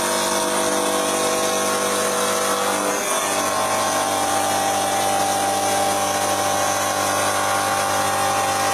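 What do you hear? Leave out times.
MBJ99 marble and granite edge polishing machine running, its motor-driven polishing wheel grinding along the edge of a black granite slab. The sound is a loud, steady machine whine whose pitch shifts a few times.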